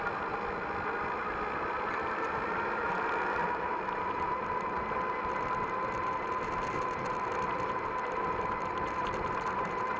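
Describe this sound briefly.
Direct-drive electric hub motor whining while riding.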